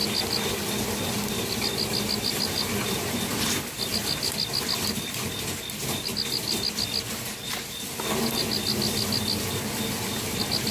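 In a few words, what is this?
insect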